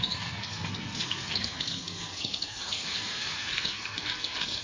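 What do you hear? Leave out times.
Battered Bombay duck pieces frying in a kadai of hot vegetable oil: a steady sizzle with many small crackles.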